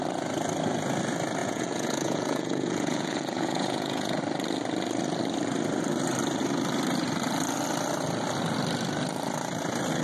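Several racing lawn mowers running together under full throttle: factory-stock single-cylinder engines governed to 3650 rpm, blending into one steady engine noise.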